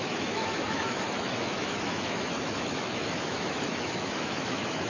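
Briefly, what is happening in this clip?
Flooded mountain stream rushing over boulders and rapids: a steady, unbroken roar of fast water.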